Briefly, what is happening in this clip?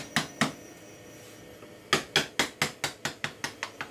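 Wooden mallet tapping a carving gouge into a wooden panel.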